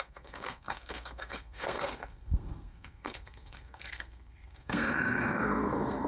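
Cellophane wrapper of a 2020 Panini Mosaic football cello pack crinkling in quick crackles as it is handled and torn open. About four and a half seconds in comes a longer rustle that fades over a second and a half.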